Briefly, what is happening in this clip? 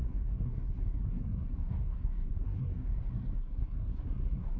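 Car driving slowly over a rough unpaved road: a steady low rumble of engine and tyres, with scattered light ticks.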